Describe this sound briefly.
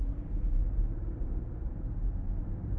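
Car cabin noise while driving.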